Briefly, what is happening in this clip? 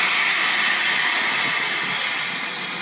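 Peppercorn A1 steam locomotive 60163 Tornado venting steam from low at the front.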